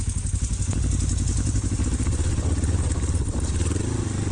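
Kawasaki KLE500 parallel-twin engine running as the trail bike pulls away up a rocky track.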